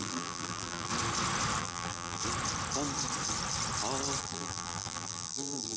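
A long, steady breath blown out, lasting about five seconds and stopping shortly before the end. It is the slow exhale phase of a paced breathing count: in for four, hold for six, out for eight.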